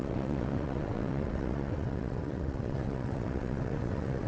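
Royal Enfield Classic 350's single-cylinder engine running steadily at cruising speed, mixed with loud, steady wind rush on the microphone from riding.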